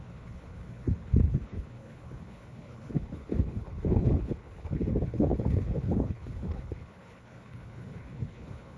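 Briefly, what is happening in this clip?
Wind buffeting the microphone.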